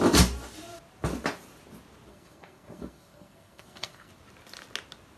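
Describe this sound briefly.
Handling noise close to the microphone.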